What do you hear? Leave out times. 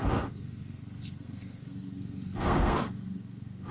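A microphone in a cat's collar camera picking up handling noise as the cat walks: about half a dozen short rubbing scuffs over a low steady hum.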